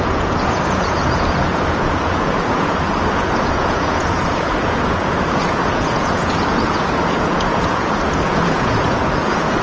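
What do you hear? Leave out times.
Steady rush of river water flowing around a wading angler.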